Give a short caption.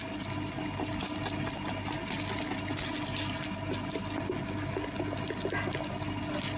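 Instant coffee, sugar and a little water being shaken hard in a lidded glass jar: faint, rapid sloshing and clicking, with a few sharper knocks. The shaking dissolves the sugar and whips the coffee into a foam.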